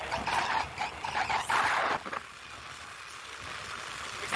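Steady noise of riding along in a moving vehicle, with a man talking over it for about the first two seconds and briefly again near the end.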